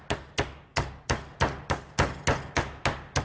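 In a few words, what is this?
meat mallet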